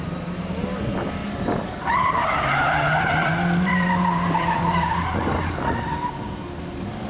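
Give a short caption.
Mitsubishi Lancer being driven hard through a slalom.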